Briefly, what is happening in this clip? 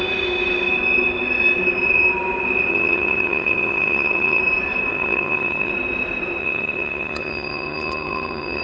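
Canadian Pacific freight train rolling past with loud wheel flange squeal: several steady high-pitched squeals that hold, fade and shift pitch over the rumble of the cars.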